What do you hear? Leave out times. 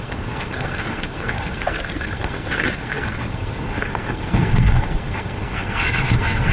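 Hooked carp splashing and thrashing in shallow water at the bank as it is landed.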